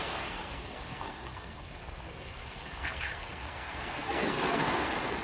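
Wind and waves at the water's edge: a steady rushing noise with low rumble that swells about four and a half seconds in.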